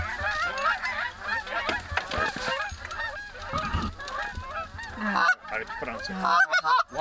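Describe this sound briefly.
A flock of Canada geese honking, many calls overlapping without a break.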